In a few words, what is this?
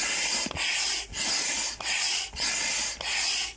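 hand pump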